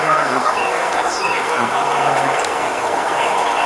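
Hens clucking softly now and then: a few short low clucks at the start and a longer one about two seconds in, over a steady outdoor hiss.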